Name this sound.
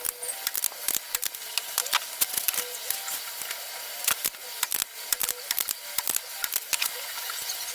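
desoldering pump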